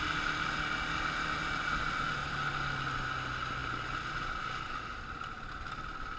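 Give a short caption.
Quad (ATV) engine running at a steady pace while riding.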